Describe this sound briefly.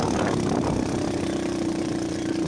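Small motorcycle engine running loud and steady under load as it climbs a steep dirt track.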